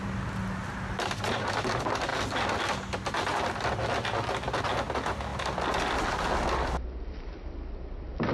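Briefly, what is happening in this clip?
A person scrambling up a wooden obstacle-course wall: repeated knocks, thumps and scrapes of shoes and hands on the wooden planks. The sounds come in two stretches.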